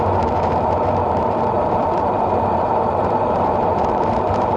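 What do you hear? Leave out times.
Steady rushing of wind and road noise on a camera riding along with a road bike at speed, even in level throughout.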